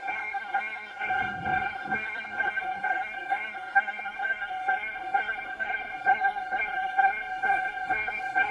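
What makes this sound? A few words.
level crossing bell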